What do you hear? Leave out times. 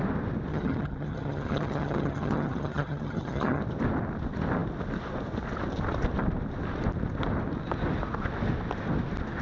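Heavy wind rumble and buffeting on a helmet camera's microphone while riding at a gallop, full of low thuds.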